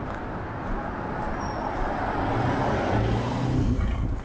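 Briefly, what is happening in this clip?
City street traffic: cars and heavier vehicles passing one after another, each swelling up and fading away, over a steady roadway hum.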